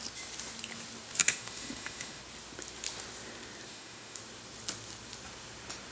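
A few light, scattered clicks and taps on a plastic baby-seat tray as a baby's hands handle things on it, the sharpest about one and a half seconds in.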